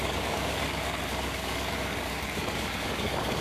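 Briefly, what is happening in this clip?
Engine of a 1949 International rat-rod pickup idling steadily.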